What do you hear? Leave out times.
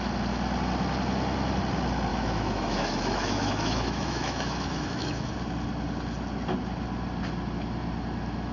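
Volvo BM T810 tractor's diesel engine running steadily at idle.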